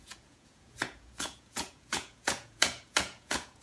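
A deck of tarot cards being shuffled by hand: one faint tap at first, then from about a second in a steady run of short crisp card slaps, about three a second.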